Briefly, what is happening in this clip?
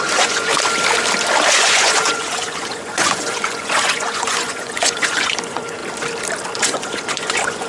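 Water lapping and splashing against the hull of a Hobie Adventure Island sailing kayak, in many small irregular splashes, with a faint steady whine underneath.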